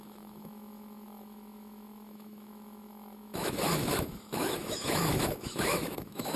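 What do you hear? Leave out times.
A 1:10-scale RC car's motor, its pitch repeatedly rising and falling as the car speeds up and slows, with knocks and tyre noise as it runs over paving stones.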